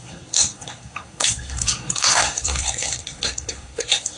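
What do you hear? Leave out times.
A man eating chicken and rice by hand: quiet chewing and mouth smacks, with scattered short clicks.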